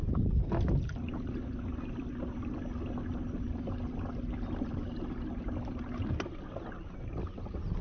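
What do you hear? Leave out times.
Wind buffeting the microphone as a low rumble.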